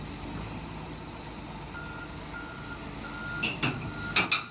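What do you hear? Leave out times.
Komatsu PC360 excavator's diesel engine running while it tracks across a lowbed trailer toward the ramps.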